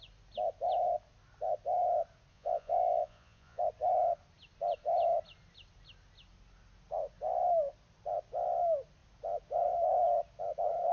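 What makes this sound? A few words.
dove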